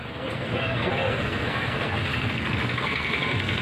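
Busy market street ambience: a steady rumble of street and vehicle noise with scattered voices of passers-by.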